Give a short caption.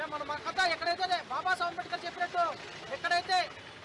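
A man speaking Telugu in a raised voice into a microphone, with only short pauses between phrases.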